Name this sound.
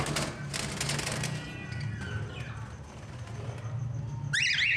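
cockatiel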